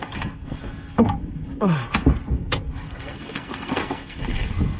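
Hooked bluefish thrashing and splashing at the surface beside the boat as it is reeled in toward the landing net, with a few sharp knocks in the first half.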